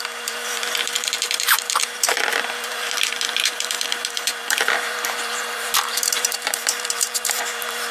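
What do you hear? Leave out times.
Screwdriver prying and scraping at the seams of a plastic speaker housing, with quick clicks and snaps of plastic against plastic and metal, played back sped up. A steady faint hum runs underneath.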